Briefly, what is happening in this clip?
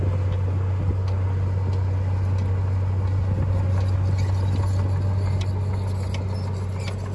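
Heavy diesel earthmoving machine running steadily with a deep engine drone.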